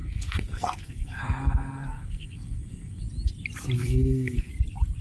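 Water dripping and sloshing in a flooded rice paddy as a fishing net is handled and fish are pulled from it, with soft thumps of handling. A couple of short low voice sounds come in, one about one and a half seconds in and another about four seconds in.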